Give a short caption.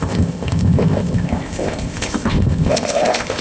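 Water lapping and sloshing against a boat hull, with irregular low knocks.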